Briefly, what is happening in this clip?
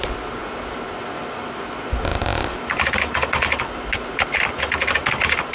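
Typing on a laptop keyboard.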